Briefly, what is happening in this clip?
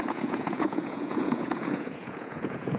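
Steady rolling and crunching noise of the wheels of a husky-pulled rig running over a snowy, icy gravel road.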